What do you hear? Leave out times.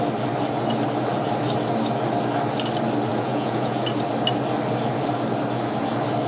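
Metal lathe running steadily while a twist drill bores into the magneto-side half of a 1977 Suzuki RM125 crankshaft in the spinning chuck, with a few faint ticks from the cutting chips. This is the final drill size, opening the hole for a press-fit replacement stub.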